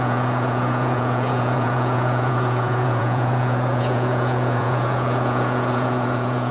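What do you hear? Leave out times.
Steady drone of a turboprop airliner's engines and propellers heard from inside the passenger cabin.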